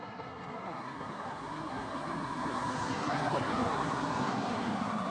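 A car driving past close by, its tyre and engine noise swelling steadily to a peak about two-thirds of the way through, then easing slightly as it moves away.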